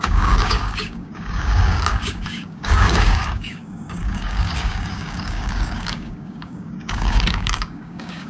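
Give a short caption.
WLtoys 12428 RC car driven in repeated short bursts of throttle by a drill motor fitted in place of its own: motor and gear drivetrain whirring with a thin high whine.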